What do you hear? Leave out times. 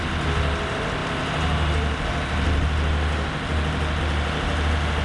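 Diesel engine of a military riverine patrol boat running with a steady low drone, under a broad rushing noise.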